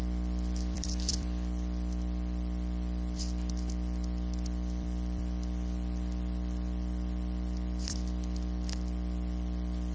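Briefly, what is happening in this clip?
Steady electrical mains hum with a stack of even overtones that does not change, with a few faint, brief ticks on top.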